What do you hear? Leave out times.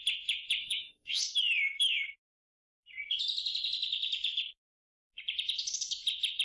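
Olive-winged bulbul (kapas tembak) singing: long phrases of rapid chattering notes mixed with quick rising and falling whistles, repeated phrase after phrase with short pauses between.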